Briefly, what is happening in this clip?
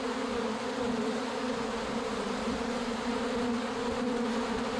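Honey bee swarm buzzing, a steady, even hum of many wingbeats as bees fly off and around the clustered swarm.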